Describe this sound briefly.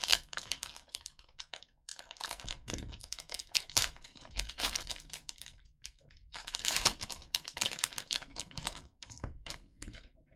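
Plastic wrapper of a trading-card pack crinkling and crackling as it is slit with a utility knife and pulled open, in dense runs with short pauses.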